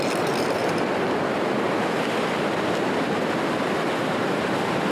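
Whitewater rapid on the Lochsa River rushing steadily over boulders, a loud even roar of water, easing slightly near the end.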